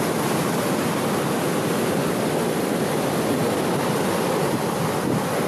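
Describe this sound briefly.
Heavy storm-swell surf breaking on a sand beach and washing up the shore: a continuous, steady rush of breaking waves. The swell is a ressaca raised by a passing cold front.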